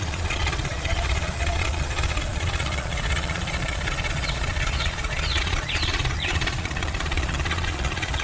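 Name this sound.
tractor engine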